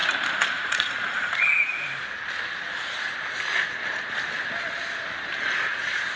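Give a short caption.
Ice hockey rink during play.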